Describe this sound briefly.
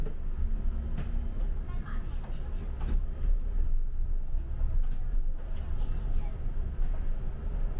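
Cabin sound of a moving city bus: a steady low rumble from the drivetrain and road, with scattered bits of voices.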